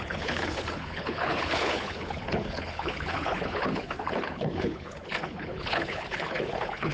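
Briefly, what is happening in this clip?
One-person outrigger canoe under way: water rushing along the hull, with the splash of a single-blade paddle dipping in and pulling through on each stroke.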